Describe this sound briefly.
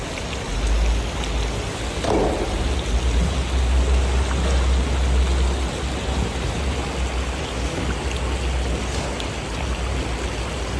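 Broth with carrot strips boiling in a giant cooking pot under a heaped mound of rice, giving a steady rain-like hiss.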